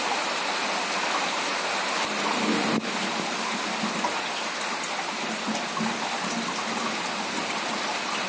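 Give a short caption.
Steady rain falling on a garden.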